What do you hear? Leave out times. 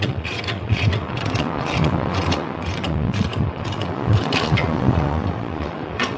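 Hand ratchet wrench being cranked.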